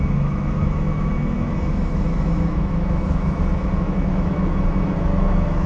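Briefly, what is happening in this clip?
Interior running noise of a Stadtbahn light-rail car in motion: a steady low rumble of wheels on the track, with a few faint whining tones over it.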